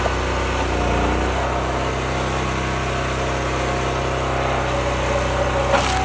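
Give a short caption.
Homemade hydraulic log splitter running steadily on its engine, its note shifting several times as the ram is worked, while oak rounds split on the wedge with a few sharp cracks.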